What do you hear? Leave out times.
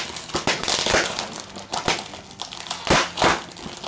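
Stiff plastic packaging crinkling and tearing as it is ripped apart by hand, in irregular sharp crackles and snaps.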